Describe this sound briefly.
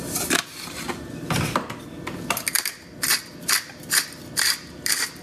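Salt shaken from a shaker into a skillet of pasta.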